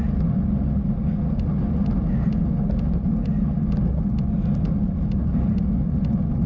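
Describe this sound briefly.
A bicycle ridden over a rough, broken dirt track: a loud, steady low rumble with frequent rattling clicks throughout.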